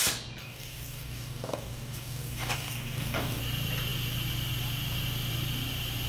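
A short loud burst of noise at the start, then a steady hiss of a green Scotch-Brite pad scuffing Bondo off a fiberglass jet ski hull, with a few faint clicks.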